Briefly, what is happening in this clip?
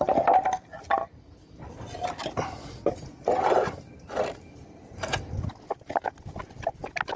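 Irregular knocks, taps and clatters of hands-on handling work, as something is set in place and fastened firm, with a few brief scraping sounds.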